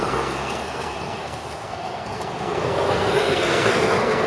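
Road traffic passing close by, a steady rushing of tyres and engines that swells as a car goes past near the end.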